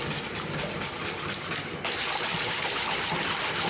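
Wire whisk beating a milk and egg mixture in a stainless steel bowl: a quick, steady rhythm of swishing strokes, louder and brisker from about halfway.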